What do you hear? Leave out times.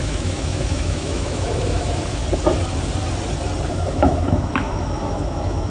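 A steel pot of broth boiling hard with the lid off, a steady bubbling, with a few light knocks of chopsticks against the pot.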